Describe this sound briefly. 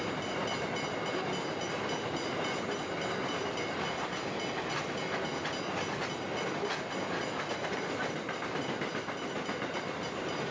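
Freight train of grain hoppers and container wagons running fast through a level crossing, its wheels rolling on the rails, while the crossing's warning bell rings in a fast steady rhythm.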